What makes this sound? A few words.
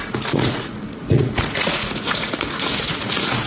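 plastic wrap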